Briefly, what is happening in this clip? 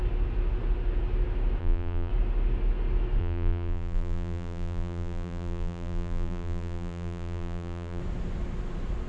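Steady low rumble and rush of a large ferry under way at sea, heard on deck: ship's machinery hum mixed with wind and water from the hull and wake.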